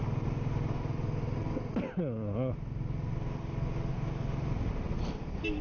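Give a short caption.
Royal Enfield Classic 350 single-cylinder engine running steadily on the move, a low drone under the ride.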